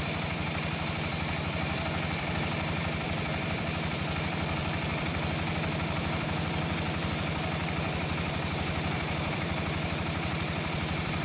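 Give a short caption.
Large band sawmill running steadily as its blade cuts lengthwise through a teak log, a steady machine drone with the hiss of the cut.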